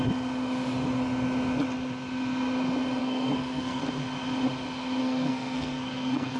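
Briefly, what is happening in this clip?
Vacuum motor running steadily with a constant droning hum, pulling air through a corrugated hose set at a bald-faced hornet nest to suck up the hornets. Light ticks come through now and then over the hum.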